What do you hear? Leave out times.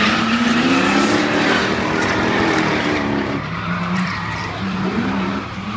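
A Toyota Altezza and a Nissan Skyline R32 drifting. Their engines rev up and down again and again while the tyres squeal and skid.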